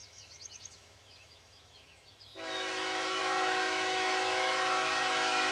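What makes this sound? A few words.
train horn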